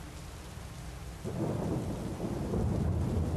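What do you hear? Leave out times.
Steady rain falling.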